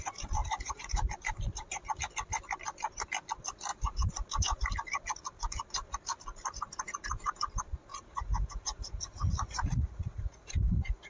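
Tiny metal utensil beating egg and sugar in a small terracotta bowl: quick, even clinking strokes against the clay, several a second. The clinks thin out near the end, with a few dull knocks.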